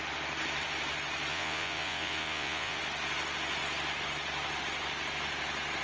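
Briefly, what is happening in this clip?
Large band sawmill running steadily, its blade cutting through a trembesi (rain tree) log, with a continuous machine hum.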